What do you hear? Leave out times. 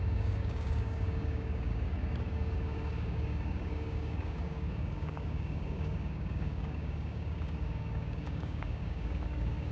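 A steady low rumble of a running vehicle engine.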